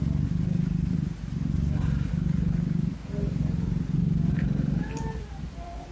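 A black cat purring close to the microphone, a low rumble that swells and breaks with each breath, about once a second, fading near the end.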